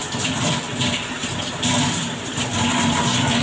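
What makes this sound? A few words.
water tap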